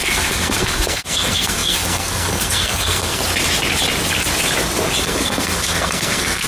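Puppies moving about on a porch: scattered paw taps and scuffles on mat and concrete, with a few faint high chirps and a couple of louder knocks near the end.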